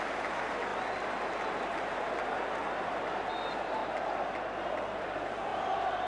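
Football stadium crowd: a steady wash of crowd noise and applause from the stands.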